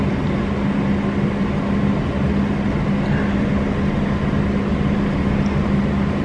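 Steady hum of a running kitchen appliance, a constant low tone over an even hiss, unchanging throughout.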